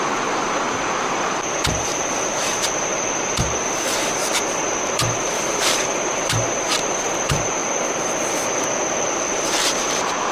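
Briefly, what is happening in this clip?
Steady high-pitched drone of insects.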